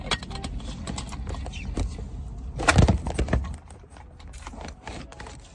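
Rustling, clicking and clinking of food packaging and a drink cup being handled, with a louder bump about two and a half seconds in.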